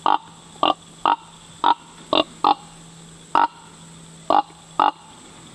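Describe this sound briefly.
Whitetail buck tending grunts blown on a handheld grunt tube call: a string of about a dozen short, clipped grunts at an uneven pace, some in quick pairs. This is the call a buck makes while trailing or tending a doe during the rut.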